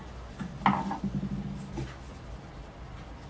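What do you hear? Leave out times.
Light clicks and taps of a screwdriver and small metal parts being worked on a small piston compressor.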